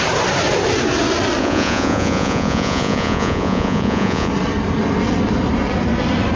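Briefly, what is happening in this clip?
Tomahawk cruise missile launching from a warship's deck: the rocket booster's roar starts suddenly and holds steady, with a slow whooshing sweep in its tone as the missile climbs away.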